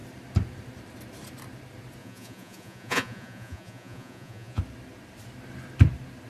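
Four short, separate knocks and taps on a tabletop as a glue bottle and the small wooden model are handled and set down, the last knock the loudest, over a faint steady room hum.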